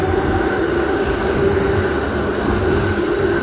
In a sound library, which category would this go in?
Sound effects > Vehicles